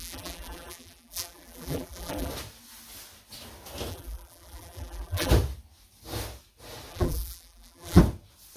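Laminate kitchen worktop being slid and shifted into place on base cabinets: wood scraping and rubbing, then several dull knocks in the second half, the loudest near the end.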